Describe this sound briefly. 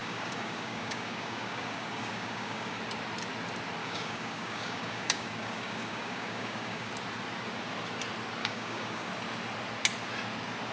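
Sharp metallic clicks and clinks, about half a dozen, scattered over steady background noise, as the brake shoes and springs of a rear drum brake are worked into place by hand.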